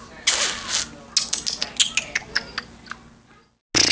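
A short breathy rush of noise, then a quick, irregular run of about a dozen sharp clicks lasting under two seconds, from computer keyboard and mouse use at the desk.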